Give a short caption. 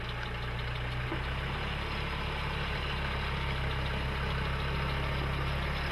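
Mercedes-Benz 250 GD Wolf's five-cylinder diesel engine running steadily at low revs as the vehicle crawls over metal ramps, with a few short knocks.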